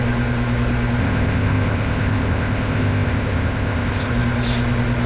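Electric fan running steadily: a constant low hum under an even airy hiss.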